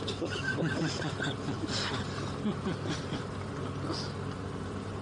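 A voice briefly says a few quiet words, 'What more?', in the first few seconds. After that only a steady low hum with hiss remains.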